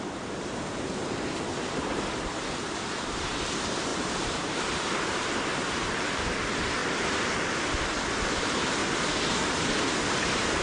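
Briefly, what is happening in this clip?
Ocean surf breaking and washing up a sandy beach, a steady rushing that swells and eases, with wind buffeting the microphone.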